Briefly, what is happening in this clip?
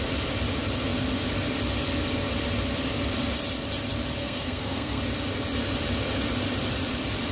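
Shoe finishing machine running steadily with a motor hum and an even hiss as its rough abrasive band sands the leather heel area of a shoe to key it for glue. There are a few brief, sharper hissing spells along the way.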